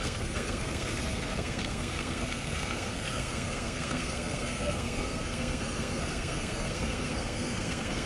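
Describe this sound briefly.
Wind buffeting an action camera's microphone while riding a mountain bike at speed: a steady, loud rumble.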